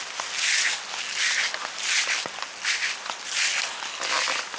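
A person's footsteps walking at a steady pace, soft swishing steps about every three-quarters of a second.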